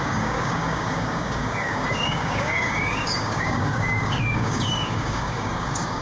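Male common blackbird singing: short, fluting whistled phrases from about two seconds in, with a few higher squeaky twitters mixed in, over steady low background noise.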